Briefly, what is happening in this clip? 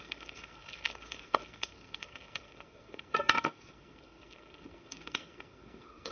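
Scattered clinks and knocks from a metal soup pot, its lid and a ladle during cooking over a wood fire.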